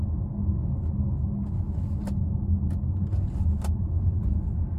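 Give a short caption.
Cabin noise inside a BMW X3 xDrive30d (G01) on the move: a steady low rumble of tyres, road and its 3.0-litre six-cylinder diesel.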